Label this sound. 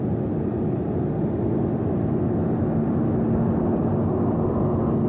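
cricket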